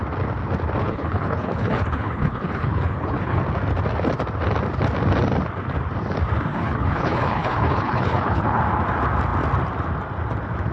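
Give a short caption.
Steady rush of road traffic passing close by, with wind buffeting the microphone.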